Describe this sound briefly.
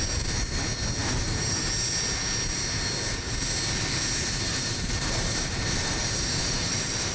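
Fouga CM.170 Magister's twin Turbomeca Marboré turbojets whining in flight overhead.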